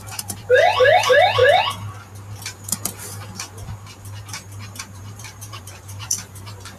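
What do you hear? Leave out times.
Computer keyboard keys clicking on and off as text is typed, over a steady low hum.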